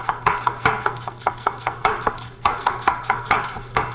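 Chef's knife slicing an onion into thin half-moons, the blade knocking on a wooden cutting board in a fast, even rhythm of about six strokes a second.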